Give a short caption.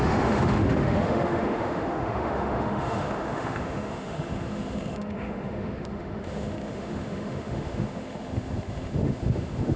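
Wind rushing over a phone microphone together with road noise while riding a bicycle.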